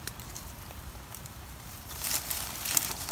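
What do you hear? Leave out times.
Rustling and crinkling of cut leafy longan branches being handled on a plastic tarp, coming in bursts.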